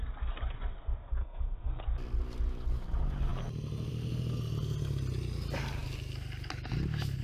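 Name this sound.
motorcycle engine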